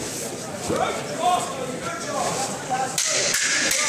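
Indistinct voices of a crowd in a large hall, then three sharp smacks near the end, about a third of a second apart, the loudest sounds here.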